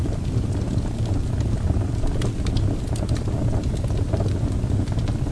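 Wood fire crackling in a fireplace: irregular sharp snaps and pops, several a second, over a steady low rumble of the burning fire.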